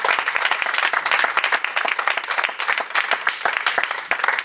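A church congregation applauding: many hands clapping in a dense, steady round of applause.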